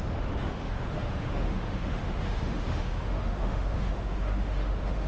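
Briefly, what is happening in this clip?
A small tour boat's motor running steadily, low in pitch, under wind buffeting the microphone and sea water washing around the boat.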